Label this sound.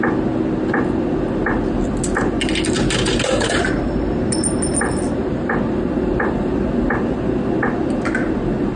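slot machine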